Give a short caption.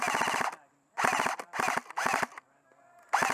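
Airsoft electric rifle firing on full auto in about seven short bursts. Each burst is a fast, even rattle of shots over the whir of the gearbox motor.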